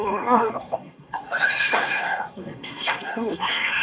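Drawn-out, cat-like wailing calls, one in the first second and a higher, longer one a little past the middle, with a shorter one near the end.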